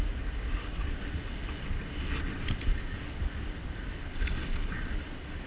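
Wind buffeting the handlebar camera's microphone together with the rumble of a bike's tyres on a dirt trail at speed, with two sharp knocks from the bike jolting over bumps about two and a half and four seconds in.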